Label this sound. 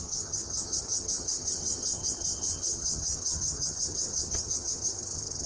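insects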